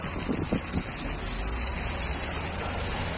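Steady rushing of muddy floodwater pouring across a gravel riverbed, with wind rumbling on the microphone.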